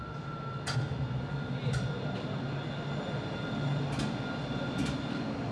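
A rail vehicle running close by: a steady electric whine over a low rumble, with four sharp clacks, the loudest about half a second in.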